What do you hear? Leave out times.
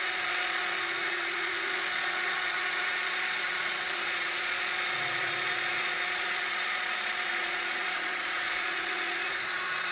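Proxxon rotary spindle on a home-built gantry CNC router running at high speed and milling through a thin wooden board, a steady high-pitched whine with cutting hiss that holds throughout.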